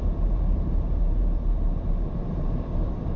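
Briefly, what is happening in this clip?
A car driving, with a steady low rumble of road and engine noise.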